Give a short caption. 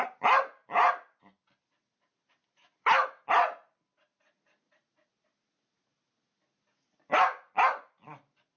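Welsh corgi barking in quick pairs and triplets, about a dozen sharp barks with short pauses between the groups, excited at a rubber duck held out to him.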